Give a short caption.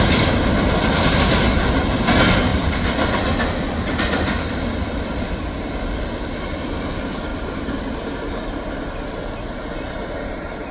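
Freight train of covered hopper cars rolling away on the rails: a rumble of steel wheels with a few clacks, fading steadily as the last cars pull off into the distance.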